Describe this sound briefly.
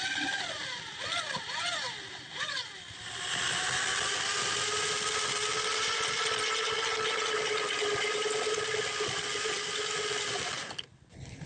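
Corded electric drill with a paddle mixer stirring cement-based waterproofing slurry in a metal bucket.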